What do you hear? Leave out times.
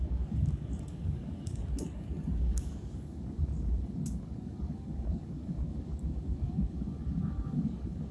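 Airliner cabin noise in flight: a steady low rumble of engines and rushing air heard from a window seat, with a few faint clicks.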